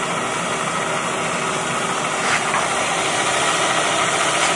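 Electric bicycle's rear hub motor spinning the wheel, a steady whirring hum that slowly grows a little louder.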